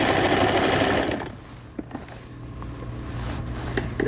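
Lion (Janome) Line 17 household sewing machine running fast, stitching through fabric, with its broken gearbox freshly replaced. It stops abruptly about one and a half seconds in. After that a low steady hum remains, with a few light clicks.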